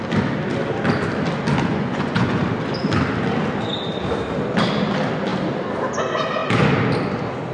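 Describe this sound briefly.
Basketball game sounds on a hardwood gym floor: the ball bouncing as it is dribbled, players' footfalls and short sneaker squeaks, with voices from the crowd and benches, all echoing in the gym.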